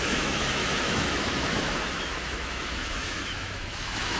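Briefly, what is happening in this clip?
Small sea waves breaking and washing up a sandy beach.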